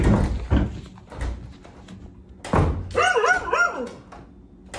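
Thumps of footsteps on a wooden staircase, then, about three seconds in, an animal's quick run of four or five short high cries that each rise and fall in pitch.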